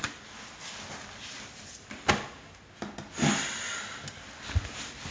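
Handling sounds of a ballpoint pen and notebook on a wooden table: a sharp tap about two seconds in, a paper-like rustle a second later, then a short low thump near the five-second mark.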